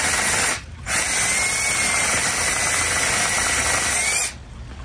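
Cordless drill boring into an aspen log with a 7/8-inch paddle bit. A short burst is followed by a brief stop about a second in, then a run of about three and a half seconds with a steady whine that rises slightly just before the drill stops, about four and a half seconds in.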